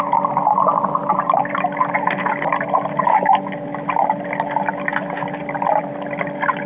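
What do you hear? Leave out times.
Underwater sound picked up by a camera submerged in a swimming pool: a steady low hum under a constant wash of irregular crackling and clicking.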